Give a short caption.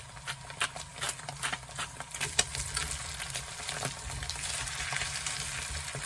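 Wooden chopsticks tapping and clicking against a pot while stirring a simmering hot pot.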